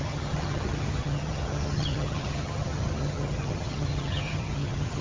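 Outdoor ambience: a steady low rumble of wind on the microphone, with a few faint high bird chirps.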